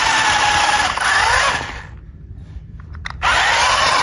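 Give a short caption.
Electric motor and gearbox of a small RC rock crawler whining in throttle bursts while it climbs loose sand.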